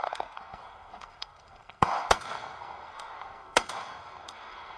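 Browning Silver Hunter 12-gauge semi-automatic shotgun firing buckshot: two sharp reports close together about two seconds in and another about a second and a half later, each trailing off into echo.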